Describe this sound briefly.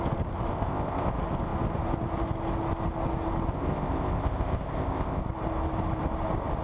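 Volvo FMX 460 truck's 13-litre six-cylinder diesel running at cruise through a broken, straight-piped exhaust, a loud steady drone with road and wind rumble.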